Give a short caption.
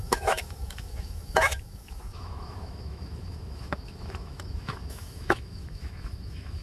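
A slotted metal skimmer scrapes rose petals out of an enamel bowl into a pan of water.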